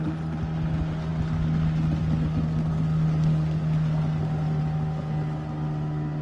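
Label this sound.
motorboat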